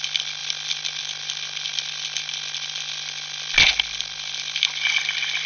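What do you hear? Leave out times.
Underwater ambience: a dense, steady crackle of many small clicks over a steady low hum.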